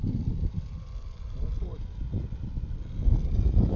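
Wind buffeting the microphone: a gusty low rumble that swells near the end, with faint voices in the background.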